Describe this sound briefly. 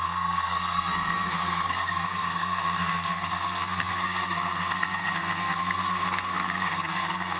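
Multirotor drone's electric motors and propellers whining steadily, heard close up from the drone's own onboard camera. The single strong pitch wavers slightly now and then but never stops.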